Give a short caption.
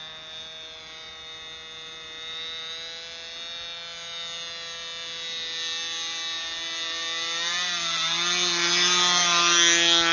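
Radio-controlled model airplane's motor and propeller whining steadily in flight.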